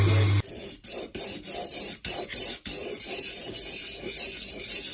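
A sharpening machine's motor hums steadily and cuts off about half a second in. Then a plane blade is honed by hand on a sharpening stone, a quick run of short back-and-forth scraping strokes, about two to three a second.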